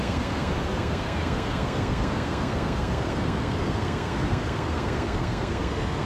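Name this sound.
waterfall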